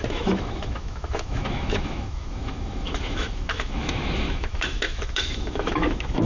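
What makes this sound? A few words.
ratchet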